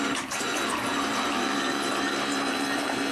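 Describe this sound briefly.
A small homemade DC water pump runs, with water pouring through a plastic tube into a plastic cup.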